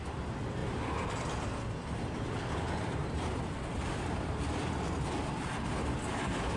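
A long freight train's cars rolling past: steady noise of steel wheels on the rails.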